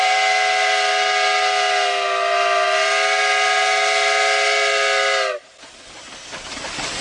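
Steam whistle of Sumpter Valley Railway locomotive No. 19 blowing one long, steady blast of several notes at once, cutting off suddenly about five and a half seconds in. After it, the rumbling clatter of the train and its freight cars rolling past grows louder.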